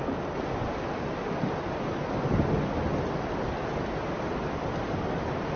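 Heavy rain from a thunderstorm ambience recording, falling as a steady, even hiss.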